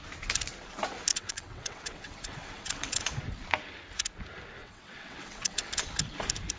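Mountain bike rolling slowly over a dirt forest trail: irregular light clicks and rattles from the bike, over a low, uneven rumble.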